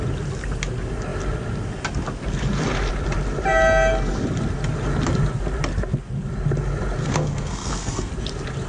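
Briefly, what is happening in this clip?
Laser sailing dinghy moving under sail in light wind: a steady rumble of wind on the microphone and water along the hull, with scattered clicks and knocks from the boat's fittings and a couple of brief splashes.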